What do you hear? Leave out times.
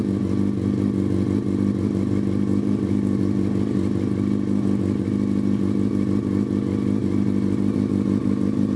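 2005 Yamaha YZF-R6's inline-four engine through a Termignoni slip-on exhaust, idling steadily.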